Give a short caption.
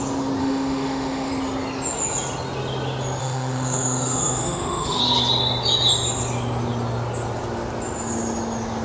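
Birds chirping over a faint low drone of open-air ambience.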